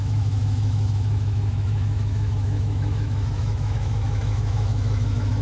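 Ram 1500's 5.7-litre Hemi V8, fitted with an aftermarket HPT performance camshaft, idling steadily with a loping, uneven idle from the cam.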